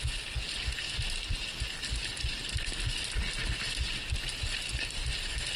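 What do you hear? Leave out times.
Mountain bike rolling down a rutted dirt track.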